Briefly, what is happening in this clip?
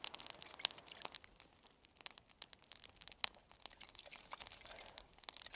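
Newly lit twig fire crackling with frequent sharp pops, mixed with the rustle and snap of dry sticks being fed in by hand.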